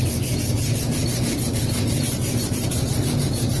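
Fine 1000-grit abrasive paper with oil rubbed on a rusty sword pommel, a quiet steady scratchy rubbing as the surface rust is scoured off.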